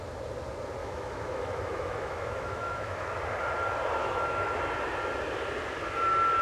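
Airliner approaching at an airport, its engine noise growing steadily louder, with a steady high whine that comes in about two seconds in and strengthens near the end.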